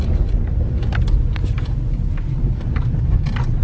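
Car on the move, heard from inside the cabin: a steady low rumble of engine and road noise, with a few faint clicks.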